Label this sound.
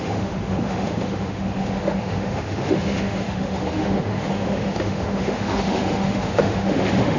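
waves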